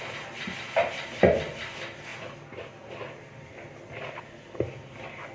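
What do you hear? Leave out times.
A hand kneading and squeezing soft, buttery shortbread dough in a plastic bowl: continuous soft rubbing and squelching, broken by four sharp knocks.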